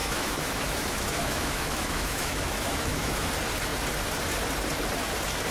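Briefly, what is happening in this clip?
Steady rain falling and spattering on surfaces, an even hiss of drops with a few sharper ticks.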